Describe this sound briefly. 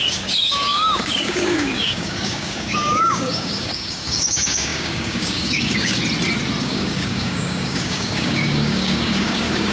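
Wild birds chirping and calling in the open, a string of short chirps and quick rising notes.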